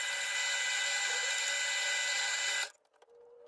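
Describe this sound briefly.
Bench drill press boring holes into a pine block.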